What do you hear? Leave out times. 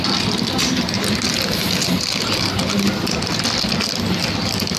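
Scattered soft clicks and faint rustling of handling, with a thin plastic sheet crinkling as it is held over a ceramic photo plaque on a wooden table.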